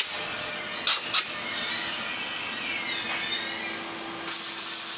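NJ Transit Multi-Level commuter coaches rolling past as the train slows into the station, with a few sharp wheel clacks over rail joints and a faint squeal of wheels or brakes. From about three seconds in, a steady hum rises as the pushing ALP-46A electric locomotive arrives, and a loud hiss starts about four and a half seconds in.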